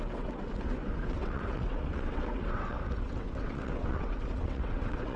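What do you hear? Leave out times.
Mountain bike riding fast along a dry dirt trail: heavy wind rumble on the camera microphone over steady tyre noise on loose dirt and gravel.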